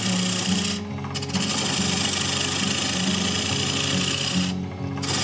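Half-inch bowl gouge cutting a laminated walnut, canary wood and maple bowl blank spinning on a wood lathe at 1200 RPM: a steady hiss of shavings coming off the wood. The cut breaks off briefly twice, about a second in and about four and a half seconds in.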